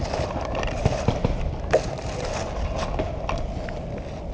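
Handling noise from a paintball marker with a gun-mounted camera and rustling in dry leaves as the player shifts position: irregular light knocks and clicks, a sharper one at the very start and another about two seconds in.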